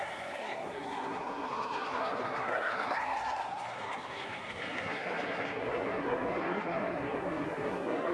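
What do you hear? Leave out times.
Military jet engine noise as a fighter jet makes a low pass and climbs away.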